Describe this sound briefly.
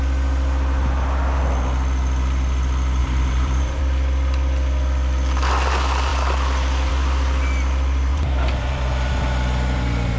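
John Deere 1023E subcompact tractor's three-cylinder diesel engine running steadily under work.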